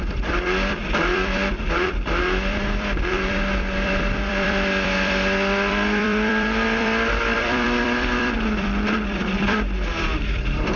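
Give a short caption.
Raspy GM Quad 4 inline-four race engine at full throttle, heard from inside the car.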